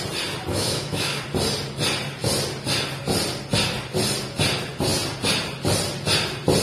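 Rhythmic sound of a man doing jumping jacks barefoot on a mat, about two beats a second, steady throughout.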